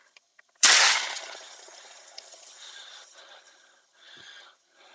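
A single shotgun shot at a duck about a second in. The report dies away over about a second.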